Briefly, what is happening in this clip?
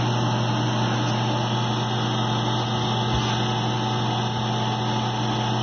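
Steady low electrical mains hum over a faint hiss.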